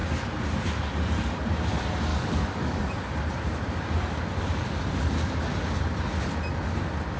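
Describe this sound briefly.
Freight train of covered hopper cars rolling past steadily, wheels running on the rails.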